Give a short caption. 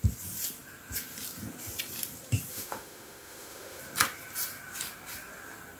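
Dough being worked and stretched out on a floured tabletop.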